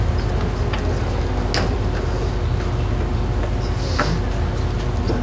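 Steady low hum of room noise, with a few scattered light clicks and taps. The loudest click comes about one and a half seconds in.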